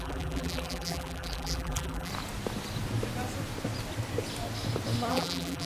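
Outdoor ambience: faint voices of people, clearest near the end, over a steady low hum, with scattered light clicks and taps.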